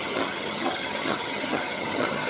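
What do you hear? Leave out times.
Steam tank locomotive pulling away with its train: a steady steam hiss.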